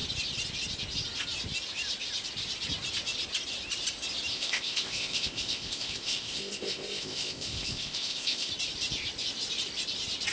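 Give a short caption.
Steady chatter of many birds in a nesting colony: a dense mass of short, high chirps and ticks, with irregular low rumbles beneath.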